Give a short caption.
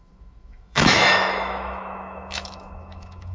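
9mm pistol on a Polymer80 PF940V2 (Glock 17-type) frame fired one round at a time.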